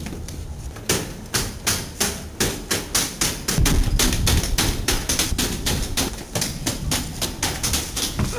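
Wheeled rolling bag pulled down concrete stairs, its wheels knocking on each step in a steady run of about three knocks a second.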